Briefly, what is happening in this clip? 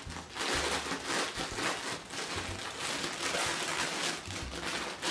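Clear plastic packaging bag crinkling and rustling irregularly as a garment is handled and pulled out of it by hand.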